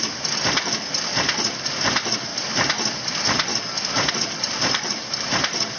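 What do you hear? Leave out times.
MBO ZSF 66 thread sealing machine running with a steady mechanical hiss and a thin high whine.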